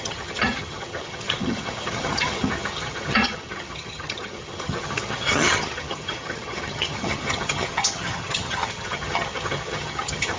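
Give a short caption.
Close-up eating sounds: crispy boneless fried chicken chewed and noodles eaten, with many short sharp clicks of chopsticks against ceramic plates.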